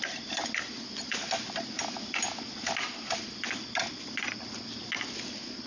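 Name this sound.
bamboo chopping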